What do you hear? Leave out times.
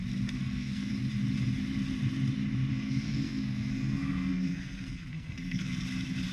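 Skis running down a groomed snow slope, heard on a pole-held action camera.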